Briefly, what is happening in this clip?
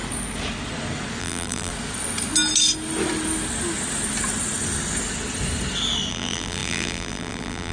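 Handheld fiber laser welder welding 3 mm aluminium sheet.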